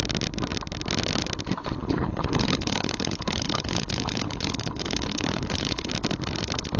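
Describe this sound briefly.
Steady rumble and wind noise of travel along a rough, cracked road, with constant rattling knocks as the camera jolts over the surface.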